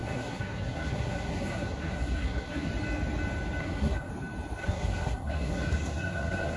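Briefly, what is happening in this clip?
BNSF freight train of autorack cars rolling past at a grade crossing: a steady rumble and clatter of wheels on the rails, with a steady high ringing tone over it.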